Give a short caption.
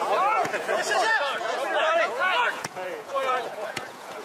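Several voices talking and calling out across the pitch during play, overlapping and too indistinct to make out the words.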